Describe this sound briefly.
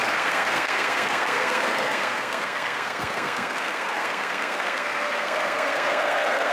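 Large audience applauding steadily.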